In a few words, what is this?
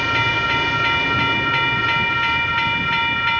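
crossing bell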